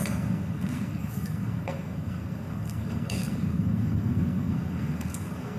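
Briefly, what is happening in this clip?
Metal fork clinking and scraping against a plate while twirling and lifting noodles: several short, separate clinks over a steady low hum.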